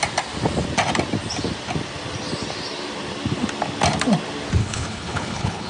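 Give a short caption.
Hand disassembly of a rusty metal smoke-machine housing: irregular clicks, scrapes and small metal knocks as a screwdriver works at the wiring and the parts are handled.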